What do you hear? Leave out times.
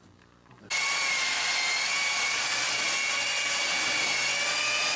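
Electric belt sander running steadily against a wooden tabletop, sanding off the old finish: a constant high motor whine over the noise of the belt on the wood.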